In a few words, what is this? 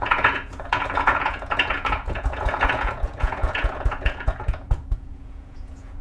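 beans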